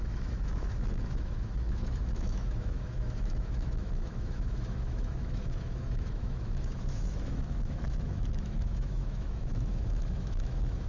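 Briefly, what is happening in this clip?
Car interior noise while driving: a loud, steady low rumble of engine and road noise heard inside the cabin.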